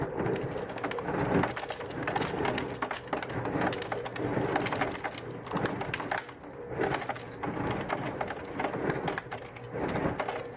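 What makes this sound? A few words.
ice dispenser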